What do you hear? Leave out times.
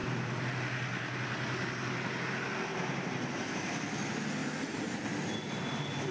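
School bus engine running close by as the bus moves past, a steady heavy hum with road noise.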